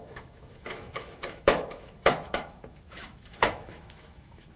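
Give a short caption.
Scattered light clicks and knocks of metal handling, about eight short sharp ones, as a dryer's sheet-metal front panel is held in place and a screw is set with a quarter-inch nut driver.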